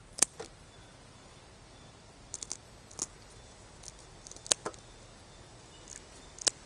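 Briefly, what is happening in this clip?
Kitchen scissors snipping the fins off a grey mullet: about a dozen sharp, separate snips at uneven intervals, some in quick pairs.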